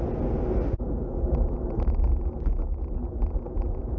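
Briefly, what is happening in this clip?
Wind rushing over the handlebar camera's microphone, with steady road rumble, as a road bike rides along a motorway shoulder.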